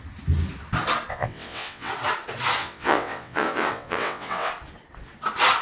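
Footsteps scuffing across electric underfloor heating mats laid on the floor, at roughly two steps a second.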